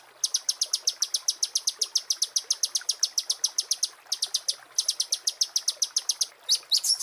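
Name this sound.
songbird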